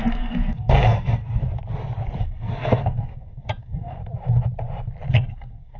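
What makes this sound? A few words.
underwater ambience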